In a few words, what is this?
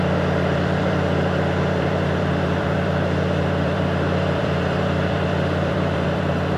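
train engine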